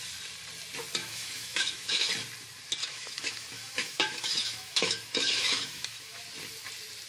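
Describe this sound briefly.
Sliced onions frying in hot oil in a steel pot, sizzling steadily, as a ladle stirs in the powdered spices and salt, scraping and now and then knocking against the pot.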